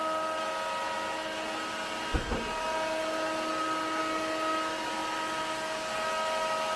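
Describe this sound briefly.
Yeti SmartBench CNC router running steadily, its spindle whining on a few steady tones as a 90-degree V bit cuts grooves into dense water-resistant MDF, with dust extraction running alongside.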